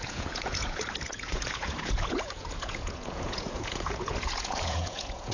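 Shallow stream water sloshing and splashing, with many small sharp splashes, as a hooked trout is brought in to the net.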